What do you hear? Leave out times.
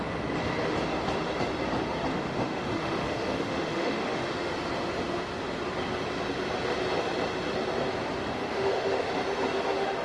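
Electric-hauled regional passenger train running out of the station past the platform, its coach wheels clattering on the rails and points.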